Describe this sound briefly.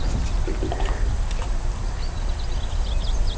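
A low outdoor rumble, like wind on the microphone, with a few faint clicks.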